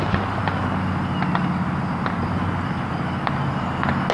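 Scattered sharp bangs of distant fireworks, the loudest right at the start and about four seconds in, over a steady low hum of vehicle traffic.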